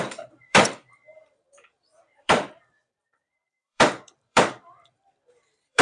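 Six loud, sharp thuds at uneven intervals, some coming in quick pairs, like heavy blows on a wooden surface.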